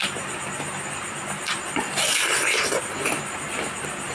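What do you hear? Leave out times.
Close-up eating sounds of a ripe mango being peeled by hand and eaten.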